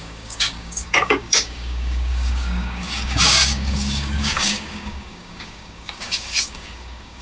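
Hands pressing and trimming a pastry lid on a ceramic pie dish on a silicone mat: soft rubbing with a few light knocks, a quick cluster of them about one and a half seconds in and another about three and a half seconds in.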